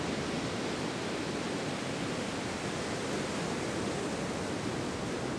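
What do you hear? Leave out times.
Ocean surf breaking on a beach.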